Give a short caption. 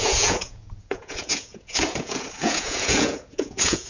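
Tearing and scraping at the seam of a styrofoam shipping box as its lid is worked open by hand, in a string of short, irregular bursts.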